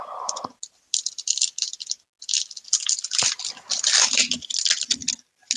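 Foil trading-card pack wrapper crinkling in quick crackly bursts for about four seconds as it is handled and opened, after a softer rustle near the start and followed by a few small clicks.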